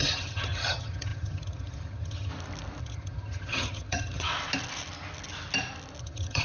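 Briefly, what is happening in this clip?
Metal ladle scraping and clinking against a stainless steel pot as soup is ladled out into a glass bowl: irregular clinks and knocks, a few of them sharp and loud, with quiet stretches between.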